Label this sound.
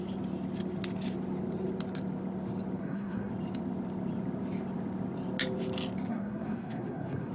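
nippers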